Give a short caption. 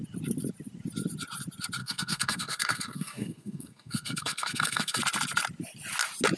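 Scratching and scraping as the collector-ring head of a center pivot irrigation system is cleaned by hand, mixed with irregular sharp clicks and taps of the tool against the metal rings and plastic terminal blocks.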